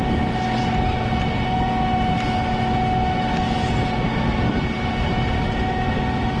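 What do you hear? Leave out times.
Self-propelled crop sprayer running, its engine and drive giving a steady hum with several high, steady whining tones.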